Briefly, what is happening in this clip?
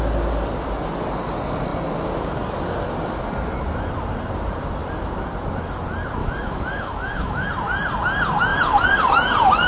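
Emergency vehicle siren going by on a city street.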